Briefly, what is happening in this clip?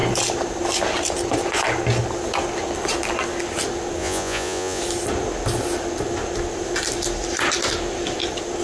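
Plastic photocard binder sleeves crinkling and crackling as cards are slid out of and into their pockets, in scattered clusters of small clicks and rustles, over a faint steady hum.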